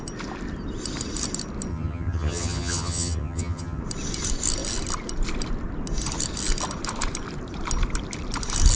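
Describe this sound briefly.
Spinning reel being cranked to work a topwater lure, with its gears clicking and ticking over the lap of shallow water.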